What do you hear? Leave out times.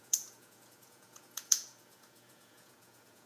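Eclectus parrot biting pieces off a stiff pasta noodle held in its foot.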